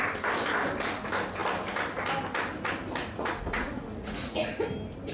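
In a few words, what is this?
applause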